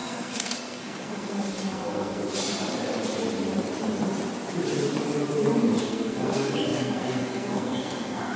Saalburg, Bad Homburg
Generations, Ausstellungsraum, Geräusche
Germany